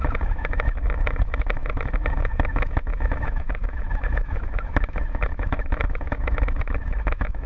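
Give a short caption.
Scale RC crawler's electric motor and gearbox whining steadily, heard from a camera mounted on the truck, with the drivetrain and body rattling over rough ground.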